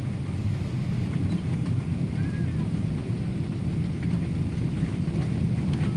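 Steady low rumble heard inside an airliner's cabin as the jet rolls fast along the runway after touchdown.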